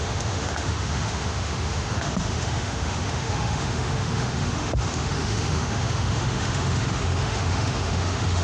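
Steady rain falling, with a few sharp drop taps; the loudest come about two and four and a half seconds in.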